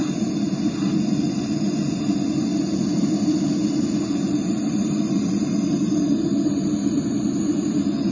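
Gas blowtorch burning steadily, its flame heating an engine block's cylinder bore to expand it around a seized piston.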